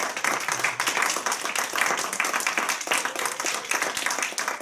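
A small audience applauding, with dense, steady clapping and one pair of hands clapping close by.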